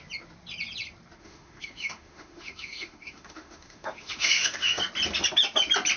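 Cuckoo Marans chicks peeping in quick clusters of short, falling cheeps. About three and a half seconds in, a much louder flurry starts: wings flapping hard amid rapid, shrill chick peeping as a chick is picked up and the mother hen reacts.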